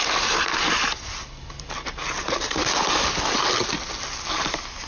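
Crinkling and rustling of a yellow padded mailer envelope and paper as the kit's wiring and instruction sheet are pulled out of it, in irregular crackly bursts that die down near the end.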